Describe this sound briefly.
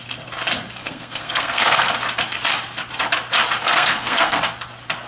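A shipping mailer and packing material crinkling and rustling as a sweater is packed in by hand.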